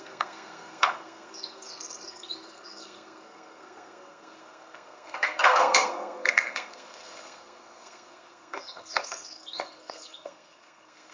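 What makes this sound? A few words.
jerry can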